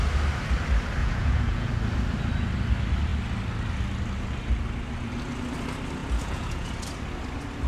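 Steady low rumble of urban street noise, with a faint hum running through it.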